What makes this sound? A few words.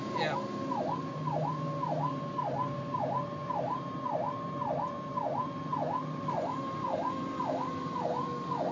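siren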